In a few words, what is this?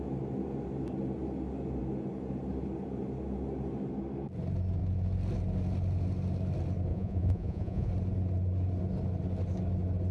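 airplane engine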